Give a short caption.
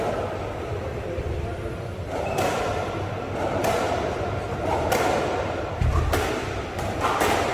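Squash rally.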